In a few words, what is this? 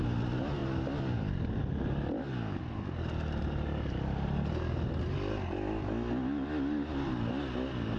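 motorcycle engine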